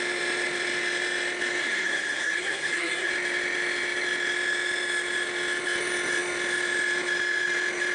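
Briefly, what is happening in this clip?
Band saw and dust collector running together with a steady hum and a higher whine, while the blade cuts through a wooden board pushed along on a sliding jig.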